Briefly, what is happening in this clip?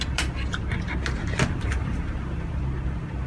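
Scattered light clicks and taps of small hard laptop parts being handled: the removed cooling fan, the motherboard and its heatsink picked up and set down. A steady low hum runs underneath.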